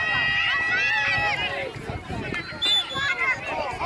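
Several distant voices shouting and calling across an outdoor soccer field, overlapping one another, with one long drawn-out call held for about the first second and a half.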